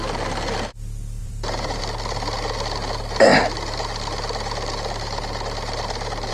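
Steady recording hiss with a low electrical hum. The hiss drops out briefly about a second in, and one short, louder sound comes about three and a half seconds in.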